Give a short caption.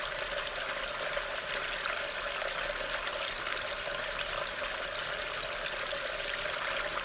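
Rain falling steadily: an even, unbroken hiss of drops.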